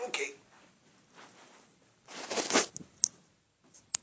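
Handling noise of a camera being grabbed close up: a loud rustling scrape about two and a half seconds in, then a sharp click.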